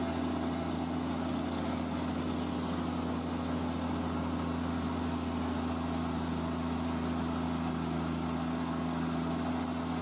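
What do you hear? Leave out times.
Heavily loaded Scania P380 truck's diesel engine pulling slowly up a climb at a steady, unchanging engine speed, likely held in a low gear from the bottom of the hill.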